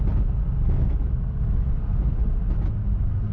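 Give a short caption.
Cabin noise of a 4x4 truck in four-wheel drive on a sandy dirt track: a loud, steady rumble of engine and tyres, with frequent knocks and rattles as the truck jolts over the rough ground.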